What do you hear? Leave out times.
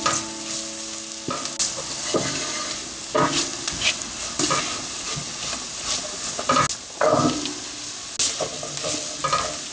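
Wooden spoon stirring and scraping vegetables sautéing in a stainless steel pot: a steady sizzle with irregular knocks and scrapes of the spoon against the pot.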